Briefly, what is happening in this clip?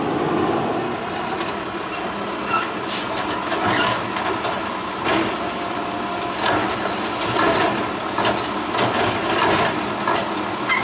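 Automated side-loader garbage truck running at the curb while its hydraulic arm grabs, lifts and tips a wheeled trash cart into the hopper, with repeated clanks and bangs.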